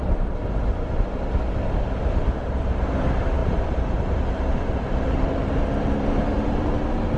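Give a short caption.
Triumph Tiger Explorer 1200's three-cylinder engine under way, its note climbing several times under acceleration and dropping back between, over steady wind and road rush.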